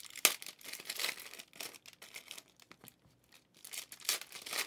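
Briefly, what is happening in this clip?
Plastic-wrapped packs of trading cards being torn open and their wrappers crinkled: a string of short, irregular ripping and rustling sounds.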